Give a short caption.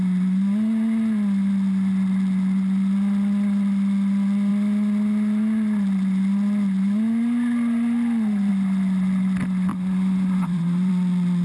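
Small two-stroke nitro glow engine (HSP VX-18) of a 1/10 RC buggy idling at a high, steady buzz.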